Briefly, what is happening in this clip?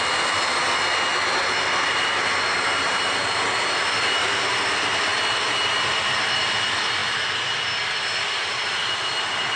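Jet Provost's Armstrong Siddeley Viper turbojet running at taxi power: a loud steady rush with high, steady whistling tones on top.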